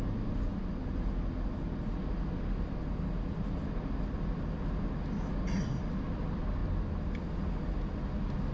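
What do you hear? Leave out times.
Car interior noise.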